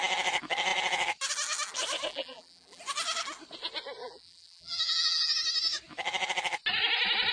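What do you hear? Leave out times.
Goats bleating in a run of quavering calls, one after another.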